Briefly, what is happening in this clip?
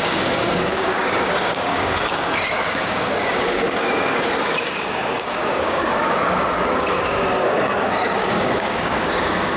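Badminton doubles rally: a string of sharp racket-on-shuttlecock hits, with sneakers squeaking on the court floor in between.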